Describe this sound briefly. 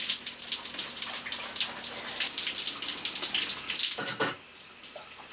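Shower water spraying and splashing onto a person and the wet shower curtain.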